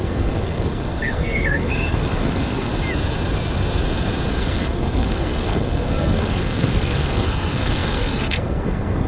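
Outdoor field ambience: a steady hiss of wind-like noise with a few short bird chirps about a second in and again a little later, and one sharp click near the end.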